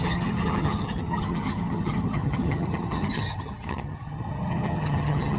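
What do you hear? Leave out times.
New Holland D95B XLT crawler dozer's diesel engine running under load as it pushes rock and dirt, with clatter from the tracks and rubble.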